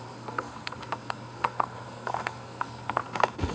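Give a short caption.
Footsteps and camcorder handling noise.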